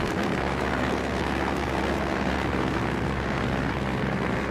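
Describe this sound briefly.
MWfly B25L 150 hp aircraft engine and propeller running steadily at flight power in a BushCaddy R80, heard close with rushing airflow.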